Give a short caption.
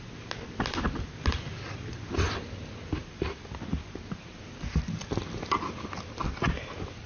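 Scattered, irregular light clicks and knocks of hard plastic being handled as an Echo Show 5 smart display is fitted onto its adjustable stand.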